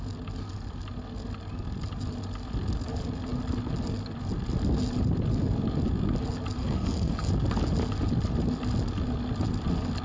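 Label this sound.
wind noise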